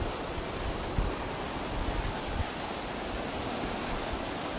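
Sea surf breaking and washing over the rocks and sand, a steady hiss of rushing water with an uneven low rumble.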